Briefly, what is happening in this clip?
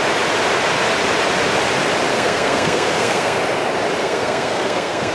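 Ocean surf.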